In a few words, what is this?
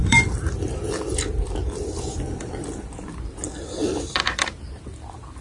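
spoon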